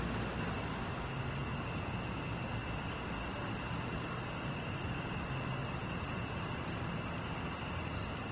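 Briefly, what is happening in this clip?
Crickets trilling steadily, a continuous high-pitched chorus over faint low background noise.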